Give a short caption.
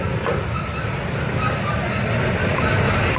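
Meat cleaver chopping roasted meat on a thick wooden chopping block.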